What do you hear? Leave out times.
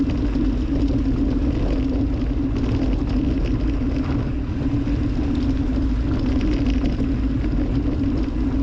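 Mountain bike riding down a dirt singletrack, heard from the bike: a steady rumble of tyres and wind on the microphone under a constant low buzz, with occasional light clicks and rattles over bumps.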